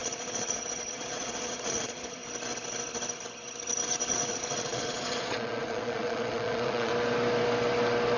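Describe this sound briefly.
Milling machine spindle running steadily while a 0.312-inch twist drill cuts through a metal part in a single pass, without pecking.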